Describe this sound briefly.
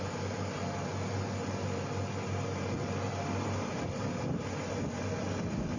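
Open golf cart driving along a road: a steady low hum and road noise.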